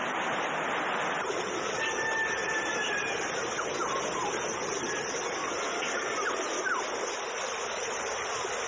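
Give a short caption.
Small jungle waterfall rushing steadily.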